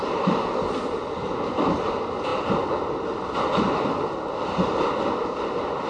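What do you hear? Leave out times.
Westinghouse R68 subway car running along the track, heard from inside the car: a loud, steady rushing rumble with faint irregular ticks.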